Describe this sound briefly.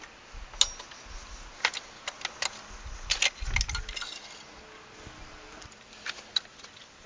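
Hand tools and metal parts clinking and clicking irregularly during spark plug and ignition coil work.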